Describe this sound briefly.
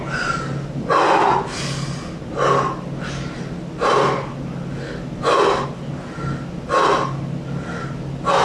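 A man breathing hard in a steady rhythm while doing crunches.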